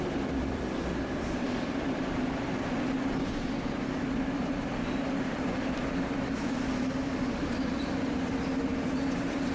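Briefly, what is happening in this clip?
Moscow metro train of 81-717 series cars pulling into the station and braking.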